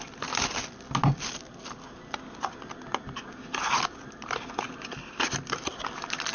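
Plastic shrink-wrap crinkling and tearing as a sealed trading-card box is unwrapped, with two sharp taps in the first second or so.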